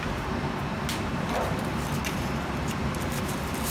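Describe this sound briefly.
Handling noises: soft rustling of tissue paper and scattered small clicks as a small aluminium tube is unwrapped and its cardboard box handled, over a steady low background hiss.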